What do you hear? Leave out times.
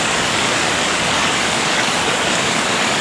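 Mountain stream rushing over rocks, a steady loud rush of water.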